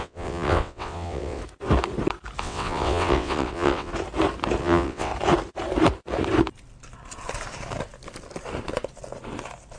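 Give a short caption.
Close-up biting and chewing of fluffy, dry shaved ice in snow-like lumps: dense crunching and crackling.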